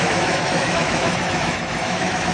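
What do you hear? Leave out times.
Old cars' engines running low and steady as they roll past slowly in a line.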